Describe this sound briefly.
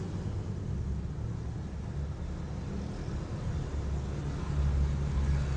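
Steady low rumble of a motor vehicle running.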